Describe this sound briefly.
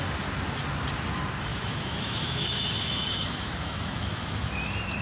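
Outdoor background noise: a steady low rumble, with a few short faint high chirps scattered through and a couple of sharp clicks.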